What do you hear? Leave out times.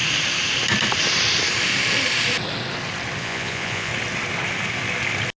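Red onions sizzling in a frying pan.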